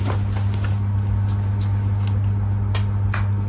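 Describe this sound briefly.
A steady low hum, with scattered small clicks and taps over it.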